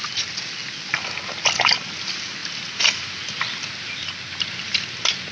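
Hands working through wet mud and shallow muddy water, with a few short squelches and splashes; the sharpest come about two and a half seconds in and near the end.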